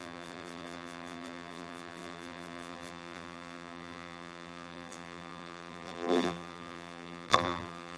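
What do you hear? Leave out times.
A glass plate and a water whetstone being handled and set down on a countertop: a few separate knocks and clinks.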